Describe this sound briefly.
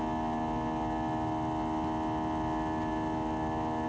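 IAE V2500 turbofan of an Airbus A320 at climb power, heard from inside the cabin beside the engine: a steady buzzsaw drone, a chord of many fixed tones over a rush of air, produced by the fan blade tips running supersonic.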